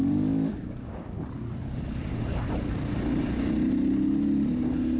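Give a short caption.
Enduro motorcycle engine under the rider, repeatedly revving up and easing off while riding a dirt trail.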